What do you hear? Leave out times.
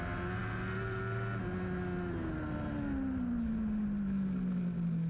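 A racing motorcycle's engine heard from onboard.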